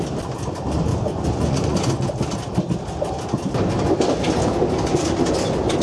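Cab noise of a Z 5300 electric multiple unit running along the line: a steady rumble of wheels on rails with small clicks and rattles. It grows louder about three and a half seconds in as the train runs onto a bridge.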